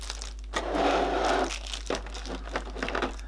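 Clear plastic packaging crinkling as it is pulled out of a cardboard box, followed by a few light clicks and taps.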